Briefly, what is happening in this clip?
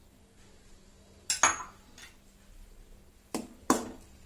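Steel spoon scraping and knocking against a metal kadai while stirring rice flour as it is dry-roasted.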